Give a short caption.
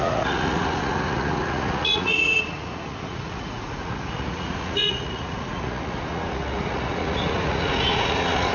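Busy city street traffic of auto-rickshaws, motorcycles and buses, a steady din of engines with vehicle horns tooting many times throughout, and background voices.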